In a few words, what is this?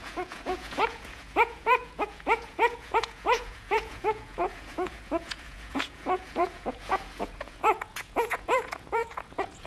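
puppy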